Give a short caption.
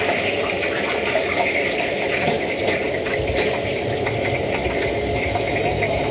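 Steady hiss and bubbling of hot liquid in a large steel wok over a strong burner flame, stirred with a metal ladle, with a few scattered clinks of the ladle against the wok.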